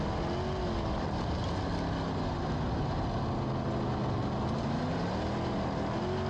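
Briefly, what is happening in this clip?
360 sprint car's V8 engine at racing speed, heard onboard, its pitch rising and falling over and over as the throttle is opened and lifted around the oval.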